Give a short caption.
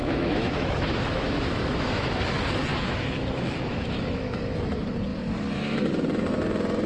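Yamaha YZ465 two-stroke single-cylinder motocross engine heard from the rider's helmet, running hard under race load. Its pitch rises and falls in repeated waves as the throttle is opened and backed off.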